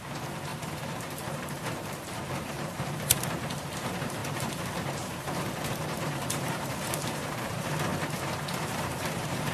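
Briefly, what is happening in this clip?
Rain falling steadily on a car, its drops making a dense haze of fine ticks over a low steady rumble.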